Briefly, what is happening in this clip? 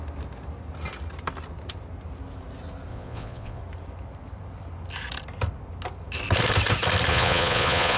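Cordless impact wrench undoing a 10 mm nut: a few short blips.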